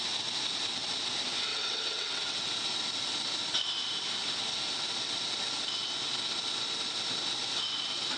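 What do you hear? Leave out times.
Glass-jar bottling line running: slat conveyor and feed table carrying empty glass jars into a bottle cleaner.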